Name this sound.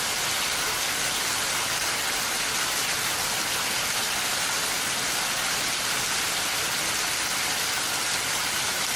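rain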